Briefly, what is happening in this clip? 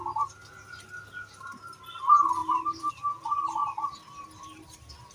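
Local zebra dove (perkutut) cooing: repeated phrases of quick, rolling notes with short pauses between them.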